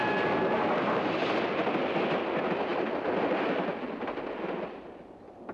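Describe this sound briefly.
Steam locomotive and train rushing past at speed.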